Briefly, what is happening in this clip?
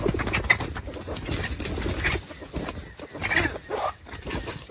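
Red junglefowl roosters fighting: repeated bouts of wing flapping and scuffling, with clucks.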